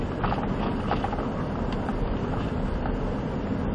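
Cabin noise of a Ford Raptor pickup crawling slowly over a rocky dirt trail: a steady low rumble of engine and tyres, with a few faint clicks and knocks.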